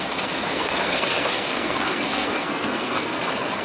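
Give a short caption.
Home-built, wood-fired 1/3-scale live steam Shay locomotive on 12-inch gauge track running past with its train.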